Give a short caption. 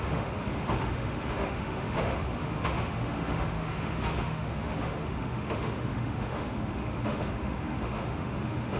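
Kanto Railway KiHa 2400-series diesel railcar running along the line, heard from inside the car: a steady rumble of the diesel engine and wheels on the rails, with the engine hum shifting in pitch and scattered faint clicks from the track.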